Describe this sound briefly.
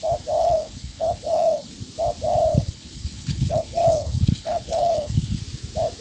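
Spotted dove cooing.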